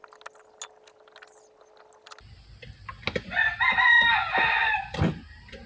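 A rooster crowing once, a single call of about two seconds starting around two and a half seconds in. Before it there are only a few faint clicks.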